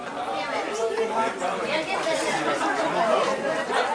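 Crowd chatter: many people talking at once at a steady moderate level, with no single voice standing out.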